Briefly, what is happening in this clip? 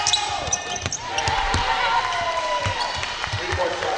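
Basketball game sound on a hardwood court: the ball bouncing, short high squeaks, and players' voices calling out, all ringing in a large gym.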